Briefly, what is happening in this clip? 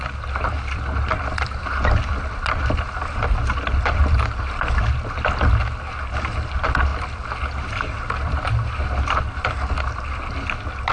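Water rushing and splashing along the bow of a marathon racing kayak paddled at speed, with irregular sharp splashes from paddle blades over a steady low rumble.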